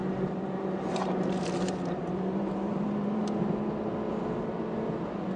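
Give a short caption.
A Toyota car's engine and tyre noise heard from inside the cabin while it is driven briskly through bends. The engine note rises and falls smoothly as the driver accelerates and eases off, and a few brief knocks sound along the way.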